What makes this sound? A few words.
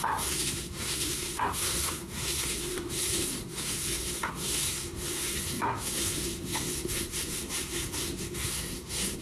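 scrub brush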